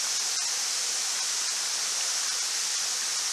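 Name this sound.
waterfall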